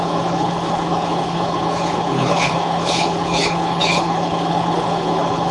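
A run of about five short scraping or rubbing strokes, roughly two a second, over a steady low hum.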